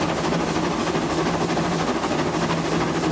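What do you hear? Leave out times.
Steady running noise of a narrow-gauge steam train in motion, heard from on board, with a low hum under a hiss that pulses quickly and regularly.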